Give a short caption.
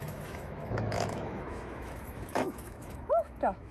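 Inline skates being pulled on and fastened: scattered clicks and knocks from the plastic boots and buckles, with some rustling.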